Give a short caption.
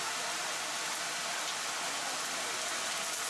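Steady rushing hiss of gas wok burners at a commercial stir-fry stove.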